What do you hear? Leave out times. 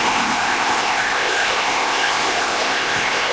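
Handheld corded hair dryer running steadily, blowing on a person's hair as it is styled.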